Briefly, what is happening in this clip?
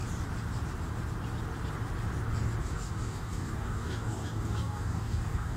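Fingers rubbing polish over a hazy plastic car headlight lens, making a soft, irregular scratchy rubbing.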